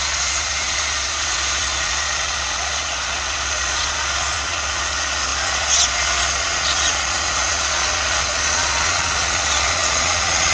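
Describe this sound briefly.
Euro Ford 5880 tractor's diesel engine running steadily under load while pulling a disc harrow through dry soil, growing louder as the tractor comes closer.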